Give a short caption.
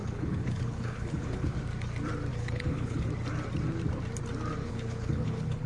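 A boat's outboard motor runs steadily at low trolling speed while a trolling reel is cranked in against a hooked fish.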